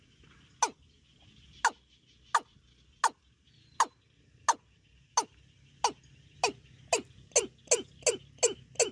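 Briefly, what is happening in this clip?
Watercock (keb-keb) calling: a long series of short, sharp notes, each dropping quickly in pitch.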